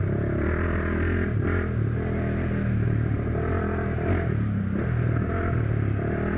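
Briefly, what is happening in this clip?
Honda 450EX sport quad's single-cylinder four-stroke engine running hard under way, its pitch rising and falling with the throttle and gear changes.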